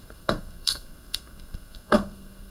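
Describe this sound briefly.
Long soft-gel nail tips clicking and tapping against plastic packaging and a gel bottle as they are handled.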